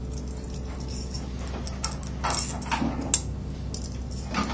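Light metallic clicks and taps as steel spokes are slipped through the holes of an aluminium motorcycle wheel hub's flange and knock against it, the sharpest click a little past three seconds in, over a steady low hum.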